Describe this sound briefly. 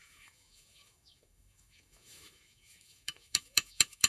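Steel flat-nose pliers being opened and closed by hand, the jaws clicking shut metal on metal.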